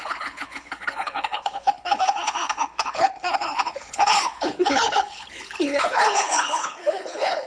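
A baby laughing hard, in long runs of repeated belly laughs.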